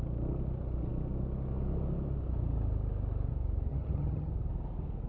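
Yamaha Aerox 155 scooter's single-cylinder engine running as it is ridden along a street, a low, steady drone mixed with road and wind noise.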